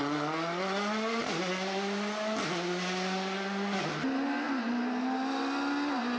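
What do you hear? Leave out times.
Rally cars at full throttle, one after another: each engine's pitch climbs as the car pulls through a gear and drops back at every shift, over and over.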